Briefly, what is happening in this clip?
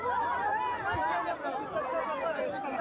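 Crowd chatter.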